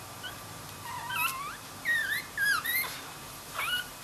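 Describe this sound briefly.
Newborn Dachshund–Jack Russell cross puppy whining in short, high-pitched squeaky cries that slide up and down in pitch, calling for its mother after crawling away from her.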